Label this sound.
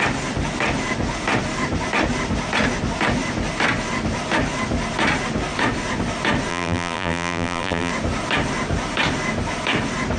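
printer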